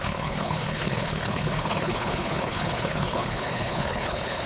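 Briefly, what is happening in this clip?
Mil Mi-8-family helicopter flying low.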